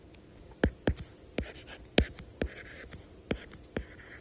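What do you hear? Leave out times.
Stylus writing on a tablet's glass screen: irregular sharp taps as the hard tip touches down, with faint scratchy strokes between them.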